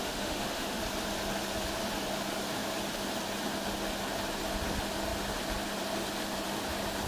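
Steady mechanical hum with an even hiss, from a fishery lake's aerator running.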